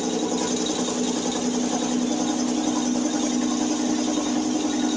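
Schulz MSV-20/350 Super Advanced piston air compressor running, its electric motor driving the two-cylinder V pump with a steady, even hum.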